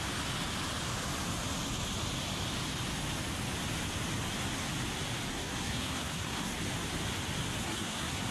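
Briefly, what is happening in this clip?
Steady rush of a waterfall cascading through a rock channel into a pool, with a low rumble underneath.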